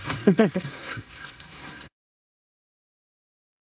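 A man's voice briefly with some light noise behind it, then the sound cuts off abruptly to dead silence about two seconds in.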